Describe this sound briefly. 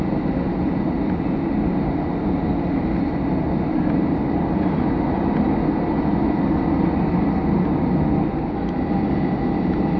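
Turbofan engines of taxiing jet airliners running at idle thrust: a steady low noise with a thin, steady high whine.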